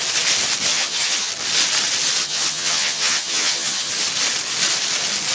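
Scuffing and rustling of baby monkeys wrestling on a woven plastic mat: a dense, irregular run of small scratches and rubs.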